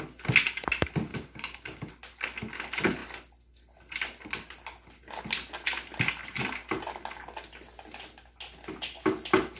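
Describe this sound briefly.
A dog eating from a slow feeder bowl: irregular clicks and clatter of food and bowl, with chewing, going on throughout with brief pauses.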